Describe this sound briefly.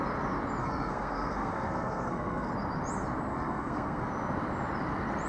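A steady low rumble and hiss, which the recorder presents as a disorientating low-frequency noise, with many small high chirps and trills over it.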